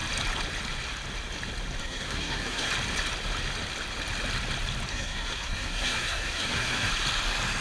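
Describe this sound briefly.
Water rushing and splashing along the hull of a sailboat under way, heard close to the waterline, with wind buffeting the microphone as a low rumble.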